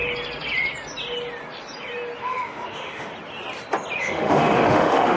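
Birds chirping in short calls over outdoor ambience, with a sharp click about three and a half seconds in and a rushing noise that swells up and fades near the end.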